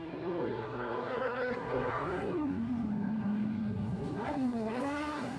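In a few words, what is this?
race car engine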